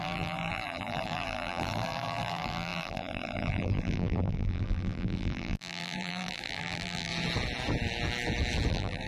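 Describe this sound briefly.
Two-stroke chainsaw cutting up a felled teak tree, its engine revving up and down over and over as the chain bites into the wood and frees.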